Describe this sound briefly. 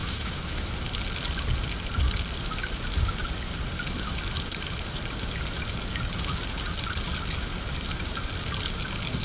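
A tall rainstick with its fill trickling steadily down through the tube: a faint, even patter of fine grains that sounds like light rain or pouring water.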